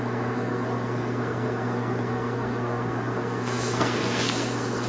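Room tone: a steady low hum with faint hiss. Near the end, faint rustling and a light knock as a person shifts on an exercise mat.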